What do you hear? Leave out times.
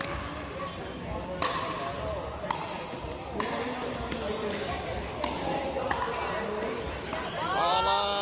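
Pickleball rally: a hard plastic ball is struck back and forth by paddles in a run of sharp, irregular hits and bounces on the wooden gym floor.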